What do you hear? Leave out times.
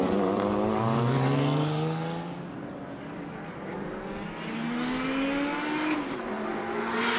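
Twincharged four-cylinder Lancia Delta S4 engine in a homemade racing prototype, accelerating hard through the gears. Its pitch climbs and drops back at each shift, several times over, as the car passes.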